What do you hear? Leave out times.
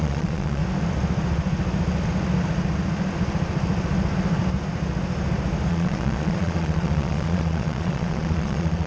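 Go-kart engines running steadily at idle, a low, even drone with the camera's own kart closest.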